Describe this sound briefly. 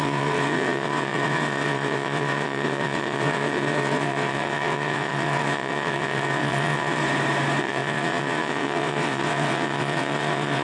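Countertop blender motor running steadily at full speed, puréeing spinach, oats and water into a batter.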